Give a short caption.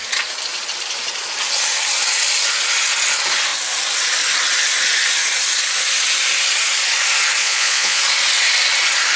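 Diced pork tenderloin frying in oil in a skillet.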